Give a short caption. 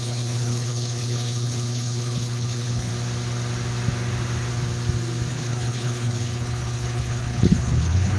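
A steady low hum with faint, unchanging tones above it.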